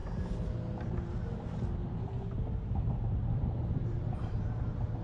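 Wind rumbling steadily on the microphone, with water lapping against the hull of a plastic sit-on-top kayak.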